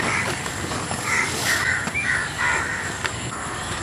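Crows cawing: a quick run of about five short calls in the middle, over a steady background hiss.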